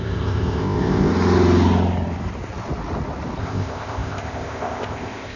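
A four-wheel-drive SUV's engine and its tyres on a dirt road as it passes close by. The sound builds to a peak about two seconds in, dips slightly in pitch and fades to a rough crunching rush.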